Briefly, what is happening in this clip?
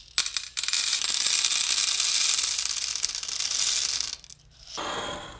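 Popcorn kernels poured from a glass jar into a stainless steel cup.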